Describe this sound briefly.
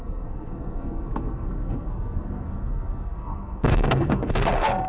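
Steady road and engine noise inside a car's cabin.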